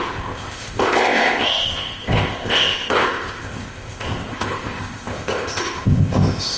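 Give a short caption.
Squash rally.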